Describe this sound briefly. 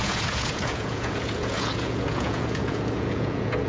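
Takeuchi TB2150 excavator's diesel engine running steadily under load while its bucket and thumb tear into a wooden house. Timbers crack, splinter and crash down in several bursts.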